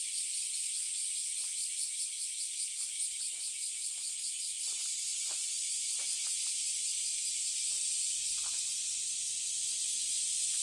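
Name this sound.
cicadas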